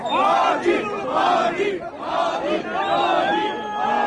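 A large crowd shouting and chanting together, many voices surging in repeated loud bursts about a second apart.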